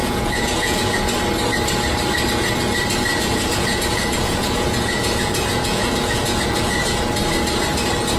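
Steady mechanical hum and hiss of running lab machinery, with faint steady tones and no distinct events.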